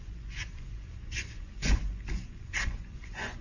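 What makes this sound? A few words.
spatula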